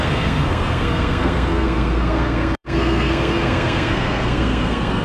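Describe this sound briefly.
Busy city street traffic noise, a steady mix of engines and tyres.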